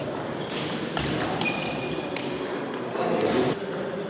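Table tennis rally: the ball clicks sharply off the rackets and table several times, mostly in the first two seconds, one hit leaving a short ringing ping. Murmur of voices from the hall underneath.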